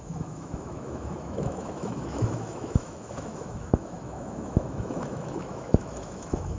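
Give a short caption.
Inflatable raft being paddled through calm water: paddles splashing.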